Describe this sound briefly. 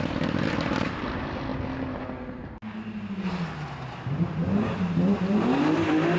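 Rally cars' engines revving hard at full throttle, the pitch climbing through each gear and dropping sharply at the shifts and on the brakes into a bend, with a couple of sharp cracks.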